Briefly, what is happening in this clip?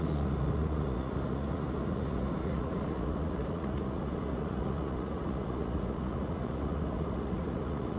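A car driving slowly over snow and ice, heard from inside the cabin: a steady rumble of engine and tyres, with a few light knocks.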